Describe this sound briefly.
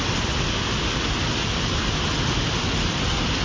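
Water of Stainforth Force on the River Ribble rushing steadily over limestone ledges and through rapids, a continuous unbroken wash of sound.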